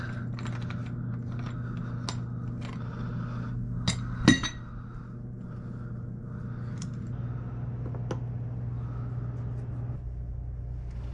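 Metal pipe fittings and tools clinking and tapping as they are handled, a few scattered sharp clicks with the loudest pair about four seconds in, over a steady low hum.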